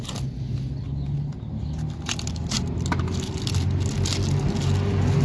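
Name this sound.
mechanical hum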